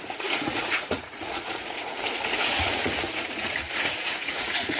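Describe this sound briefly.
Rustling and crinkling of cardboard and plastic packaging being handled and pulled out of a cardboard box, with now and then a light knock.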